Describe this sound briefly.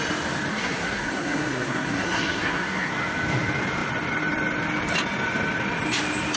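Steady din of machinery on an automated forging line, with a low hum and a thin whine that rises slowly in pitch throughout.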